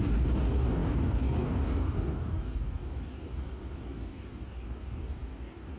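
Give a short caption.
Nankai electric commuter train passing through the station at speed without stopping.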